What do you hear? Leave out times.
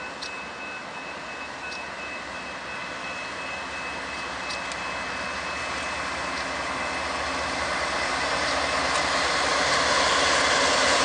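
Diesel freight locomotives, led by a rebuilt Norfolk Southern GE widecab unit with Canadian Pacific units behind, approaching and passing close by. Their engine and wheel noise grows steadily louder as the lead unit reaches the camera.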